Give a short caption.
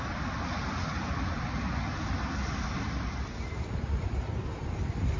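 Steady road traffic noise picked up by a smartphone's built-in microphone.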